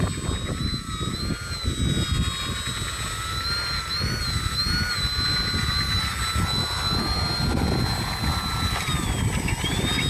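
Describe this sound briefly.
Motor and propeller of a small 3D-printed RC autogyro whining, the pitch wavering up and down as the throttle changes.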